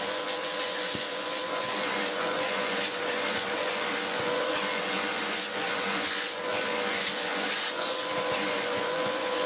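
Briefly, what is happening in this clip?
Dyson DC04 vacuum cleaner running steadily while its brush tool is worked over a dirty fabric filter, with a steady motor whine that wavers slightly in pitch.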